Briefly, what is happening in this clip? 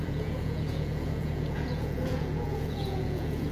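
A motor engine idling steadily with a constant low hum, under faint voices from the crowd.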